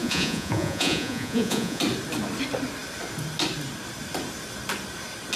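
A series of sharp clicks and taps at irregular intervals, the loudest about a second in and near the end, over a faint low murmur.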